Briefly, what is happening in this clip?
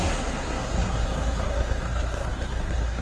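Car engines idling on the road, with a low steady rumble.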